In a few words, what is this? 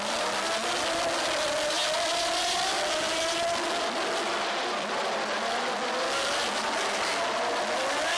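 race car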